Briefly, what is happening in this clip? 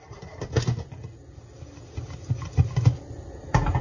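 Popcorn kernels popping under the glass lid of a pot, a handful of sharp pops in small clusters: the corn is just starting to pop.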